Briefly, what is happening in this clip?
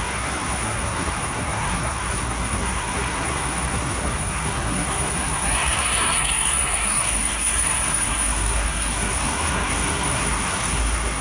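Dense multi-lane expressway traffic, heavy trucks, a bus and cars passing in a steady roar with a low engine rumble, tyres hissing on wet asphalt.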